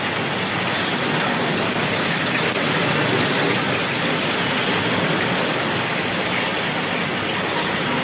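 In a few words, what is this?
aquarium water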